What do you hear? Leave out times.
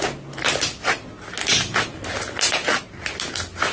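Glossy slime being squeezed and kneaded by hand, giving a run of sticky clicks and pops as trapped air is pressed out.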